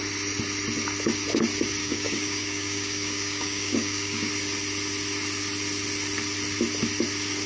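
A soldering iron tip pressed into clear plastic and drawn along a crack to plastic-weld it, a faint steady hiss and hum with a few small soft clicks.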